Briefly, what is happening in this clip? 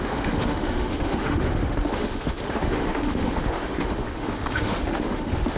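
Mountain bike riding fast down a rocky trail: a steady clatter of tyres on stones and the bike rattling over bumps, with a low wind rumble on the camera microphone.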